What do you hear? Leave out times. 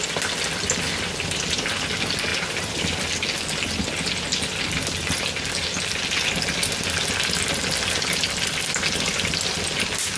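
Chicken legs frying in hot lard in a cast-iron pan.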